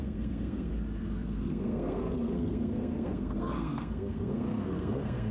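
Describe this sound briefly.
Kawasaki ZX-10R superbike's inline-four engine running, its revs rising and falling several times over a steady low rumble.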